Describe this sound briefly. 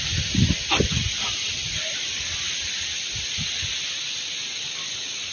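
A steady high hiss.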